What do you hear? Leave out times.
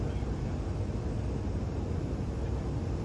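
Steady cabin drone of a Cessna 208 Caravan's Pratt & Whitney PT6A turboprop engine and propeller in flight on approach to landing, a dense even noise strongest in the low end.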